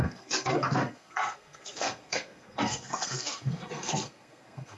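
Cardboard hockey card box (Trilogy) being handled on a glass counter and opened, with its foil packs pulled out: a faint, irregular run of taps, scrapes and crinkles.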